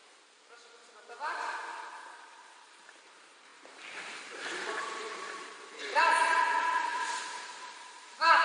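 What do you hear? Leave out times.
A group of voices calling out push-up counts in unison in a large gym hall.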